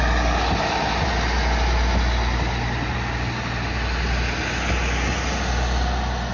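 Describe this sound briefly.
Diesel railcar pulling out of the station.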